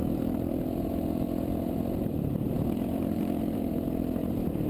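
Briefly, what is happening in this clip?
Off-road motorcycle engine running under load while ridden, its pitch rising and falling with the throttle.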